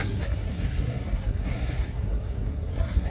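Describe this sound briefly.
Low, steady rumble of wind buffeting a phone's microphone outdoors.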